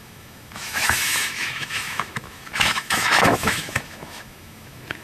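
A picture-book page being turned by hand: paper rustling and sliding for about three seconds, followed by a few light clicks near the end.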